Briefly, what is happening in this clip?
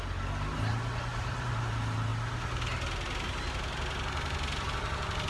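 Bristol RELL6L bus's rear-mounted six-cylinder Leyland diesel engine, heard from inside the saloon as the bus moves off.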